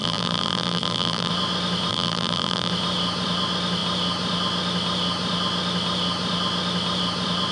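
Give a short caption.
Steady hum and hiss with a high, faintly pulsing whine, unchanging throughout.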